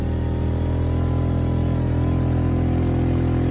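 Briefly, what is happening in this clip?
Side-by-side UTV engine running as the machine drives through snow.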